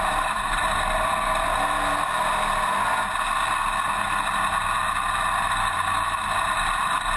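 Dirt-track wing modified race car's engine running hard at racing speed, heard loud and steady from a camera inside the cockpit.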